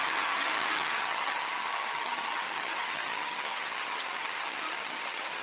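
Large arena audience applauding, an even clapping that slowly fades.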